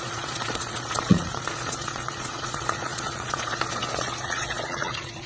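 Onions and whole spices sizzling and crackling in hot ghee in a wok. A single knock comes about one and a half seconds in. Water is poured into the pan near the end, and the crackle dies down.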